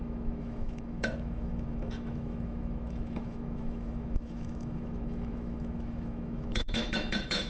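Metal spoon stirring a thick ground-beef, bean and cheese mixture in a Crock-Pot's stoneware insert, scraping and clinking against the pot, with a quick run of sharp clinks near the end.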